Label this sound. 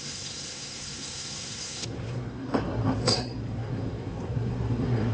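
steel pot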